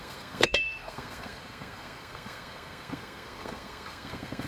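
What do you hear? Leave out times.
Hand saw cutting through a thin wooden branch in steady back-and-forth strokes, in two long runs with a short pause between.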